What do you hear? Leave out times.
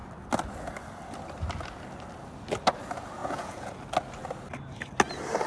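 Skateboard wheels rolling on a concrete skatepark bowl, with sharp clacks of the board and trucks hitting the surface.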